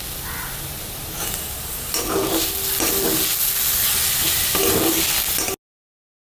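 Metal spatula stirring and scraping potato-cauliflower filling in a steel kadai over the heat, with a frying sizzle that grows louder from about two seconds in and a few sharp clinks of the spatula against the pan. The sound cuts out abruptly near the end.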